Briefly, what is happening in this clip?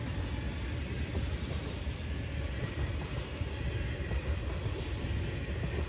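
A train rolling past close by: a loud, steady rumble of railcar wheels on the rails that keeps on without a break.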